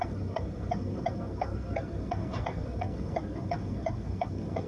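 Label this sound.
car indicator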